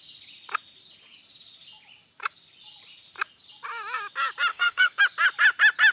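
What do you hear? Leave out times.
Green junglefowl hen calling: a few scattered single clucks.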